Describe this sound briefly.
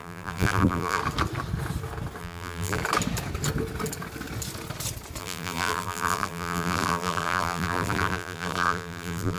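Trick kick scooter rolling over pavement: a steady rumble from the wheels with irregular rattles and clicks.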